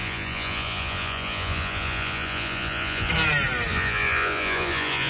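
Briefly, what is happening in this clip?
Corded angle grinder running steadily at full speed.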